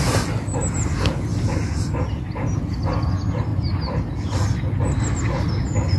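Golden retrievers panting, about three breaths a second, over a steady low rumble, with small birds chirping now and then.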